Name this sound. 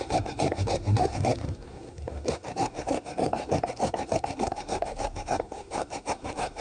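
grater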